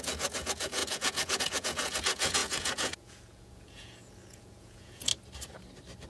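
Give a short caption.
Cured expanding spray foam and aluminum foil being scraped, crinkled and pulled off an MDF subwoofer ring by hand.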